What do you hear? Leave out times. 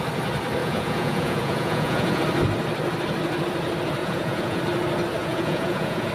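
Diesel engine of a heavy recovery wrecker running steadily under load, with a steady whine, as it powers the hydraulic boom and winch pulling an overturned truck back upright.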